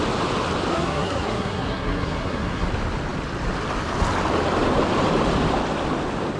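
Small sea waves washing and splashing over a rough rocky shoreline, a steady wash that swells louder about four and a half seconds in.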